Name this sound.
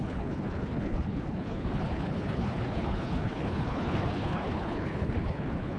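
ocean surf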